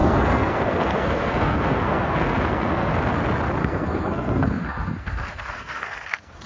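Wind rushing over the microphone and the scrape of sliding over packed snow, heard from a camera carried down the run. The noise drops away briefly about six seconds in, followed by one sharp knock.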